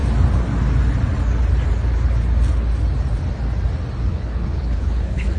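Steady low rumble of street traffic, an even noise with no distinct events.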